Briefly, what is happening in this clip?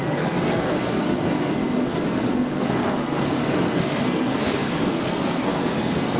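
Steady, dense din of a hot-forging shop floor: machinery and furnaces running continuously in a large hall, with no distinct blows.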